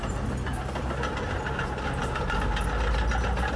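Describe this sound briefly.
Diesel engine of heavy earthmoving machinery running.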